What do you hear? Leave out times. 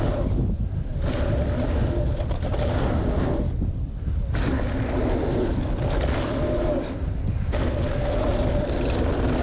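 Mountain bike ridden fast down a dirt trail: wind rushing over the camera microphone and tyres rolling on hardpacked dirt.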